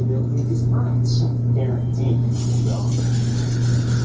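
A steady low hum with muffled television talk underneath, and a few faint short crunches from a baby sulcata tortoise biting leafy greens.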